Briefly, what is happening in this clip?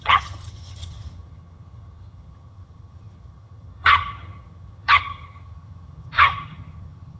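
West Highland white terrier barking.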